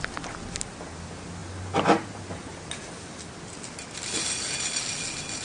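Fingers sprinkling sesame seeds onto a soft dough bun make a light, even hiss of falling seeds lasting about a second and a half near the end. Before that come small taps and a brief soft scuff as hands press the bun down onto the burger.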